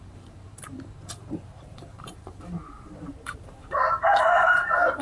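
A rooster crows once, about three and a half seconds in, for about a second and a half. Before it there are only soft clicks and taps of someone eating with their hands from a plate.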